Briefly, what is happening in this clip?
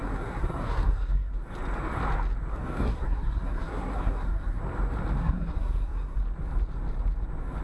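Steady road and engine noise heard from inside a moving car, with a strong deep rumble.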